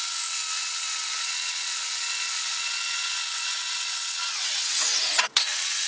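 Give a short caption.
Portable table saw running and ripping plywood: a steady motor whine with the hiss of the blade through the wood.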